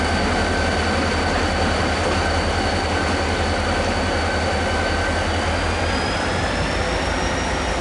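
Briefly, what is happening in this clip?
Norfolk Southern diesel locomotives rumbling as they move away off a wooden trestle, with a high wheel squeal that wavers in pitch.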